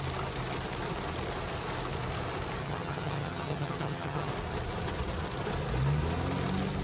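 Heavy rain beating on a car's windshield and roof over the car's engine running. About five and a half seconds in, the engine revs up as the car pulls away.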